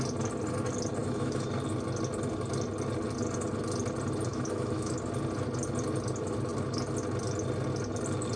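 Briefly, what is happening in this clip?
Bench pillar drill running, its twist bit cutting into a solid steel block and throwing off swarf, with a steady motor hum under the cutting noise.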